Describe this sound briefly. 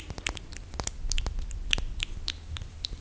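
Makeup brush and fingertips rubbing and scratching the foam windscreen of a microphone held close.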